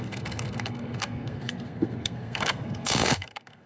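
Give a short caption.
Small metallic clicks and clinks of cable lugs, nuts and washers being handled and fitted onto battery terminal posts while interconnect cables are wired between lithium batteries.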